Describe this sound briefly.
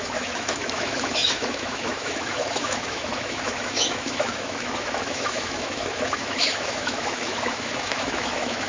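Many farmed catfish thrashing at the surface of a crowded concrete pond as they feed: a steady churning and slapping of water.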